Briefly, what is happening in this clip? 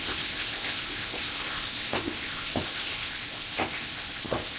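Chicken leg quarters frying in hot oil to crisp the skin: a steady sizzle with scattered sharp pops and clicks.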